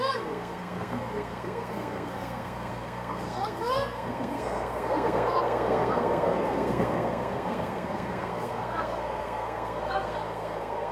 Subway ride from station Hans-Böckler-Platz to station Venloer Str./Gürtel
Tram ride from station Eifelstrasse to station Rudolfplatz. Tram changes to subway after 2 station.
Recorded july 4th, 2008.
project: "hasenbrot - a private sound diary"
Cologne, Germany